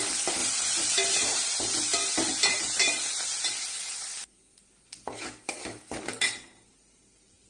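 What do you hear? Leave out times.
Curry leaves, dried red chillies and mustard seeds sizzling in hot oil in a metal pan as a metal spoon stirs them: the tempering stage of the curry.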